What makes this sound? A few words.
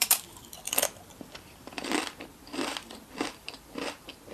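chip chewing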